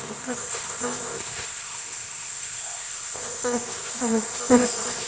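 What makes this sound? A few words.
flying insect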